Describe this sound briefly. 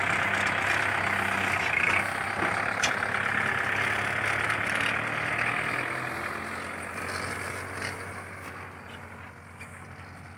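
Kubota MU4501 tractor's four-cylinder diesel engine running steadily under load as it pulls a fully loaded trolley of paddy.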